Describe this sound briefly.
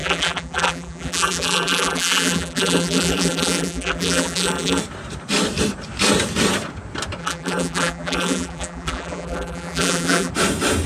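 Aerosol can of Fluid Film spraying on and off through a long plastic extension hose inside a truck's rocker panel. The hose rubs and scrapes against the panel's holes as it is worked along.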